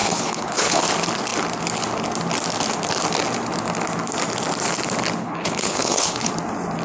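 Plastic packaging crinkling and rustling as hands handle it: the clear polybag around a T-shirt and the courier mailer beneath it. Louder rustles come about a second in and again about six seconds in.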